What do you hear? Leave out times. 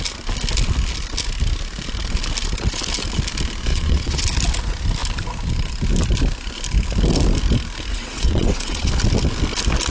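Mountain bike descending a rocky trail: tyres rumbling and clattering over stones, with frequent sharp knocks and rattles from the bike as it hits rocks, over a heavy wind rumble on the microphone.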